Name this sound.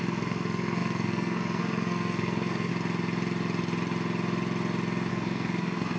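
riding mower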